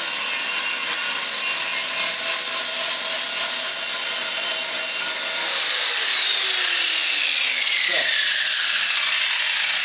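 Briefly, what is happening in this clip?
Angle grinder running against the steel of a gas tank, grinding the metal and throwing sparks.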